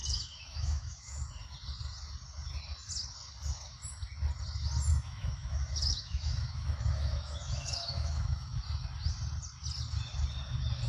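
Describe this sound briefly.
Forest ambience.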